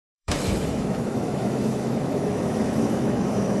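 Steady drone of stock car engines running around the track, heard as the broadcast's track ambience, after a half-second gap of silence at the start.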